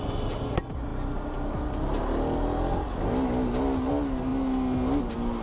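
Bajaj Pulsar RS200 motorcycle on the move: a steady rumble of engine and wind noise, with a pitched note that comes in about halfway through and wavers slightly before fading near the end.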